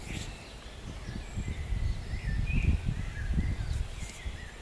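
Outdoor garden ambience: wind buffeting the microphone as a low, uneven rumble, with faint bird chirps. A single thump right at the start.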